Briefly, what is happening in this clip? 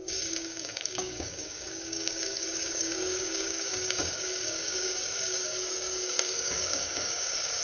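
Cashews and whole spices frying in hot oil in an aluminium pressure cooker.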